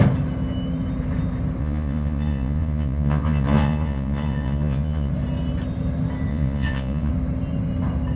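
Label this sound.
tie plates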